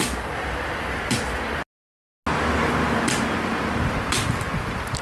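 Claw hammer striking a papier-mâché head mold filled with pasta sauce: sharp single blows, about one a second, five in all.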